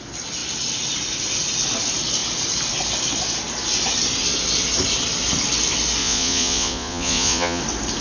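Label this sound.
running water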